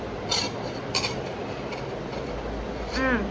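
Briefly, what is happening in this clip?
A person chewing a bite of thick-crust pepperoni pizza.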